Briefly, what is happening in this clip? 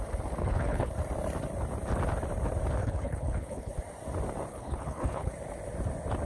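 Wind buffeting the microphone: a loud low rumble that swells and dips, over a steady hum.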